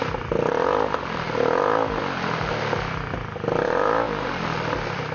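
Stock single-cylinder four-stroke engine of a carbureted Honda Beat scooter revved several times through a Best3 aftermarket slip-on exhaust. The pitch rises and falls with each blip of the throttle.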